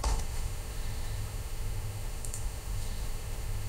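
Computer mouse clicks: one sharp click about a quarter second in, then a faint quick double click past the middle, over a low steady hum.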